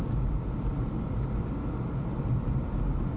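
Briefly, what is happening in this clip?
Car driving along a paved road, heard from inside the car: a steady low rumble of tyres and engine.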